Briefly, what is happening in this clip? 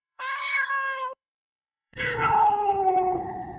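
Domestic cat meowing.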